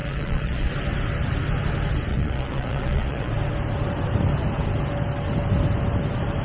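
Cruise ship's engine droning steadily, with water rushing along the moving hull and a faint steady whine above the drone.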